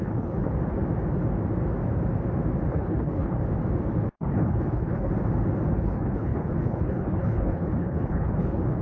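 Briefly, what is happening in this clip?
Jet airliner cabin noise at cruise: a steady, deep rush of engine and airflow noise with little in the high range.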